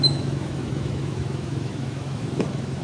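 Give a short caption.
A steady low hum.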